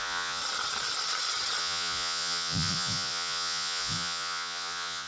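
Beef short ribs searing in hot oil in a pan, a steady sizzle as the meat browns, with a couple of soft low bumps about three and four seconds in.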